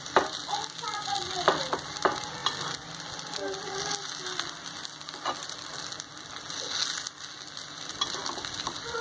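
Appe sizzling in oil in a cast-iron appe pan, with a steady hiss. A steel spoon and knife scrape and click sharply against the metal cups several times as the dumplings are turned over.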